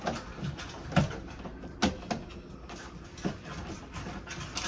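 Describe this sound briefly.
Hand screwdriver and a plastic switch wall plate making irregular clicks and taps as the plate's screws are driven in.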